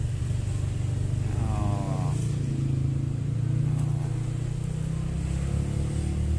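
Steady low hum of a motor vehicle engine running, with a brief higher-pitched tone about one and a half seconds in.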